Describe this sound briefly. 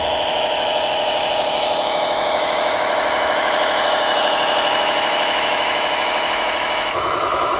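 Radio-controlled model tractors, converted Bruder John Deere 7930 and New Holland models, running with a steady mechanical hum of many tones.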